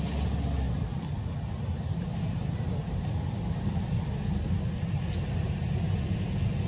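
Steady low outdoor rumble, with a few faint, brief high ticks or chirps in the second half.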